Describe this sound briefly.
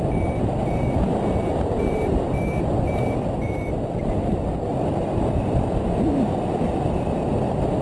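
Loud wind rushing over the microphone of a hang glider in flight.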